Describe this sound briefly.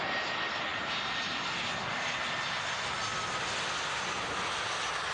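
easyJet Airbus A320-family airliner passing close on its landing approach: the jet engines give a steady rushing noise with a faint whine.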